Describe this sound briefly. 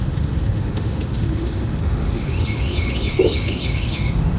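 Gasoline pouring from a fuel can into a STIHL MS 251 chainsaw's fuel tank, a low steady pour.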